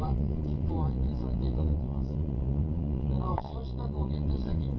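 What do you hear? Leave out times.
Cabin noise of a Shinkansen bullet train running at speed: a steady low rumble, with indistinct voices talking throughout.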